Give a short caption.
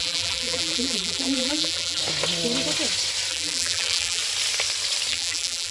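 Barramundi steaks frying in hot oil in a steel wok, a steady high sizzle, with a few sharp clicks along the way.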